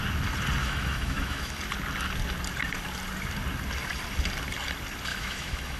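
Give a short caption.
Kayak paddles dipping and splashing in choppy water beside a tandem kayak, with water washing along the hull, a few sharper splashes and drips, and wind rumbling on the microphone.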